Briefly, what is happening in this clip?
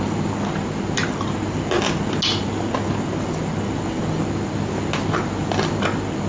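Fingers mixing rice and pork curry on a steel plate: soft squishing with a few small sharp clicks.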